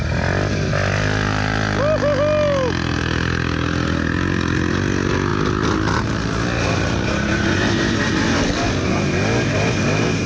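ATV engine running under load through mud, its pitch rising and falling with the throttle.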